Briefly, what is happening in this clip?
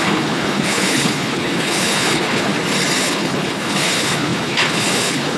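Automatic milk-candy feeding and packing machine running: a steady mechanical clatter that repeats at an even rhythm.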